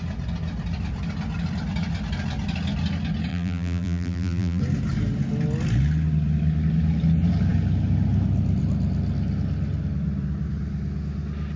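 Car engine running with a low rumble as a car drives out. About five and a half seconds in, the engine revs up sharply and holds the higher pitch for a couple of seconds, loudest there, then eases off.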